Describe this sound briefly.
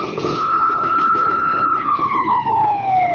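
Emergency vehicle siren wailing.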